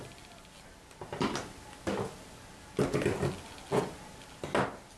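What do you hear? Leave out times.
Polystyrene foam packaging trays handled and pulled apart: a string of irregular sharp creaks, knocks and scrapes.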